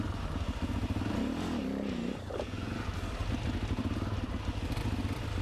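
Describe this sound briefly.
Enduro motorcycle engine revving hard, its pitch rising and falling over and over under heavy load on a rocky climb.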